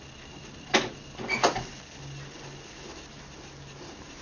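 Cat licking a wet fabric sofa cushion: soft wet licks with a few sharp clicks, the loudest about one and one and a half seconds in.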